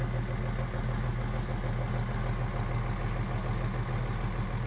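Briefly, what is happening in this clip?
V6 Cummins diesel engine in an International Harvester tractor idling steadily, running on its own after being crash-started.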